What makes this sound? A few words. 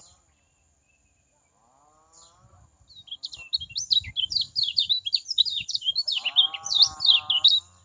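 white-eye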